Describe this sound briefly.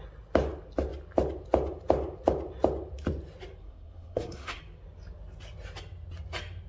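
Cleaver mincing soaked shiitake mushrooms on a cutting board.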